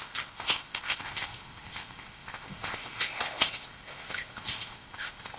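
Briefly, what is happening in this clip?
Winter jacket and gloves rustling, with scattered light clicks and taps from handling fishing gear, coming at irregular moments with no steady rhythm.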